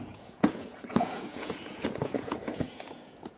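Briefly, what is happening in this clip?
Irregular knocks, taps and rustling from handling around an open metal tool box drawer.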